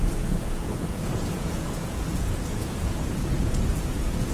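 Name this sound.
thunderstorm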